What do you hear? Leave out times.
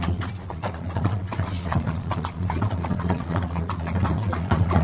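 Horse's hooves clip-clopping steadily as it pulls a carriage, over a steady low rumble from the moving carriage.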